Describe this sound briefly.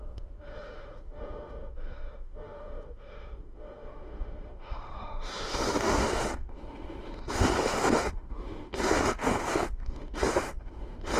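A person slurping hot ramen noodles in crab stew broth.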